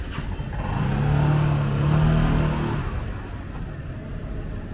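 A motor vehicle driving past close by: its engine note and road noise swell from about a second in and fade again after about three seconds, over steady low street background noise.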